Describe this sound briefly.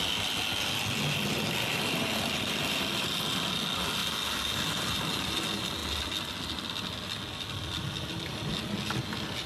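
Electric model locomotive, an OO-scale A4 Pacific 'Golden Fleece' pulling a rake of coaches, running round the track: a steady high motor whine with rolling wheel noise.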